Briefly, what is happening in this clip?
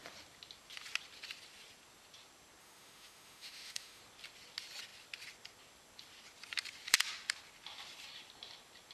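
Plastic plates of a ribbon-bound magic wallet (a Jacob's ladder toy) being handled and taken apart: irregular clicking, tapping and rustling, with a few sharper plastic clacks.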